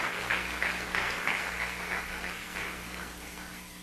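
Scattered applause from a congregation, thinning out and fading over a few seconds, over a faint steady low hum.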